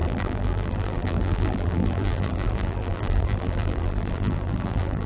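New York City subway train running along an elevated line and pulling away. It makes a steady low rumble with scattered wheel clicks over the rail joints, growing slightly fainter near the end.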